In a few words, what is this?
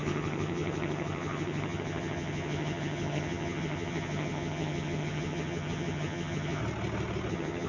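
diesel engine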